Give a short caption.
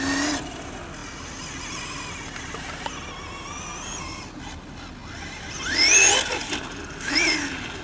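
Electric radio-control cars' motors whining as they are driven hard on sand, the pitch rising and falling over and over with the throttle.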